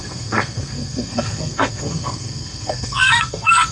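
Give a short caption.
Baby macaque crying in short, high-pitched distress calls.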